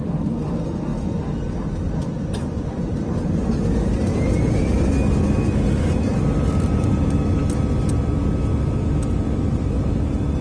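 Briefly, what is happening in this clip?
Airbus A320-214's CFM56-5B turbofan engines spooling up to takeoff thrust, heard from inside the cabin over the wing.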